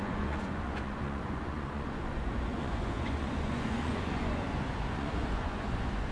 Pl. Hubert Dubedout, Grenoble, France - Dimanche matin
Près du pont traversant l'Isère, les bruits de la circulation.
11 September 2022, 09:50